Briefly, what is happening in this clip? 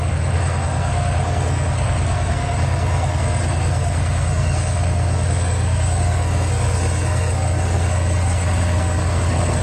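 HŽ series 2044 diesel locomotive's engine running under load, a deep, steady drone, as it hauls a heavy freight train on a loaded test run and comes up close.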